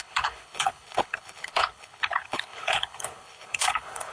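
Typing on a computer keyboard: about a dozen quiet, irregularly spaced keystrokes as a line of code is entered.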